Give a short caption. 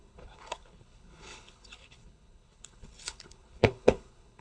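Trading card being handled in a plastic penny sleeve and top loader: faint rustling and light plastic clicks.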